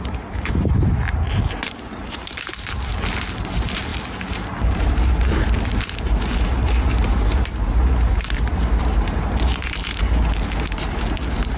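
Blocks of gym chalk being crushed: a run of sharp crunches and crackles, over a steady low rumble of wind on the microphone that grows stronger about halfway through.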